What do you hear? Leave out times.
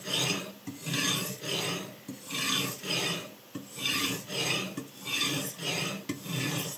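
Abrasive stone on a guided-rod knife sharpener scraping back and forth along a kitchen knife's steel edge, in a steady run of short strokes with a couple of brief pauses.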